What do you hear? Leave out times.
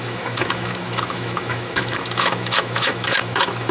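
Precision screwdriver working tiny screws out of a camera's sheet-metal frame: clusters of light, irregular metallic ticks and clicks as the tip seats and turns, over a low steady hum.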